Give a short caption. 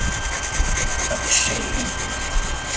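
Soft graphite pencil shading on paper: quick back-and-forth strokes scratching steadily across the sheet to build up dark shadow.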